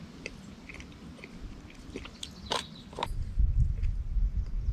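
A person eating porridge with a spoon close to the microphone: soft chewing and small spoon clicks, with one sharper click a little before three seconds in. From about three and a half seconds a low, uneven rumbling noise takes over and is the loudest sound.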